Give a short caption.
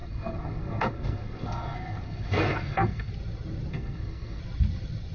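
Muffled rush of sea water and waves heard right at the surface, a steady low rumble, with a short hissing splash and three sharp knocks against the camera's cover.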